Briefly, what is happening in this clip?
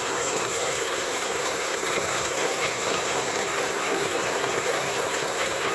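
16 mm scale live-steam Garratt model locomotive running under steam: a steady rush of steam hiss and fast exhaust beats.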